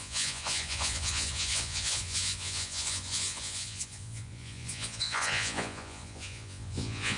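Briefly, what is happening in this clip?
Screwdriver working a small screw out of a metal clamp on a motorcycle frame: repeated small metallic clicks and clinks of tool, screw and clamp.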